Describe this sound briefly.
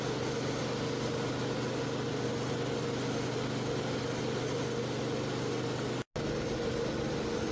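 Ferry engine-room machinery running: a steady, loud drone with held low hum tones.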